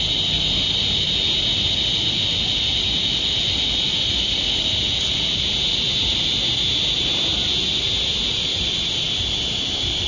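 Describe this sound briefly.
Northern dusk singing cicada (Neotibicen auletes) calling: a steady, unbroken high buzz.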